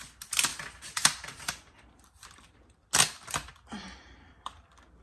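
Telescoping ring-light stand being collapsed: its sections slide and knock together in sharp clicks, a quick run in the first two seconds and a loud pair about three seconds in, with a short scrape just after four seconds.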